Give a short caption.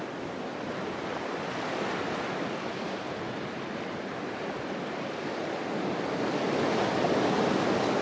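Ocean surf washing onto a rocky shore: a steady rush of water that swells louder and eases back several times as waves come in.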